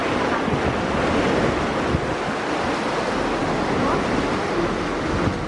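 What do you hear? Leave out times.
Steady rushing noise of wind blowing over the microphone and water rushing past a moving Mersey ferry.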